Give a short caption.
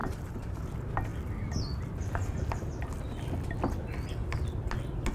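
Chopsticks mashing tofu in a glass bowl: irregular light clicks and taps as the chopsticks strike the glass and crush the tofu. A bird gives a few short, high chirps in the background.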